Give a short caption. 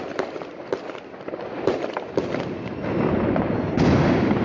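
Many New Year's fireworks and firecrackers going off at once: a continuous barrage of sharp bangs over a constant crackle of more distant ones.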